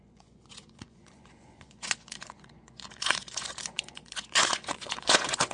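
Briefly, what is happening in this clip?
Wrapper of an Upper Deck hockey card pack being torn open and crinkled by hand.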